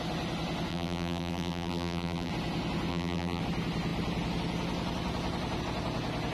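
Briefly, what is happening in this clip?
Sawmill band saw machinery running steadily, a loud continuous engine-like drone.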